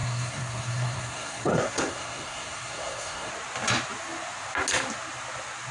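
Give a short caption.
Steady hiss of a gas stove heating cooking oil in a wok, broken by several sharp knocks and clicks.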